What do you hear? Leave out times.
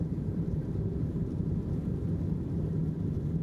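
A Boeing 747-200's jet engines running at taxi power, heard inside the cabin as a steady low rumble.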